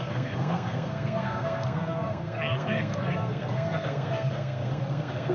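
Car engines running at the start area of an autocross track, their low note wavering up and down, with people talking over them.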